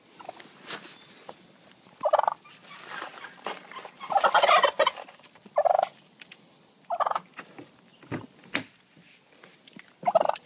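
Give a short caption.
Wild turkey toms gobbling.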